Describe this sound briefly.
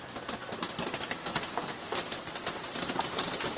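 Rain falling: a dense, irregular patter of drops.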